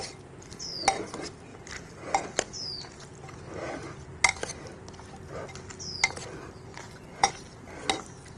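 Metal spoon stirring meat chunks in a thick marinade inside an earthenware pot: irregular sharp clinks of the spoon against the clay, with wet mixing between.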